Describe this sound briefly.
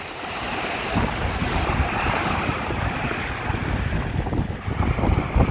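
Surf breaking and washing up over the sand in rough, choppy water.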